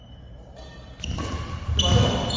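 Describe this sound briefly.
Doubles badminton rallies: sharp racket strikes on the shuttlecock and quick footwork on the court, with players' voices calling out during and between points.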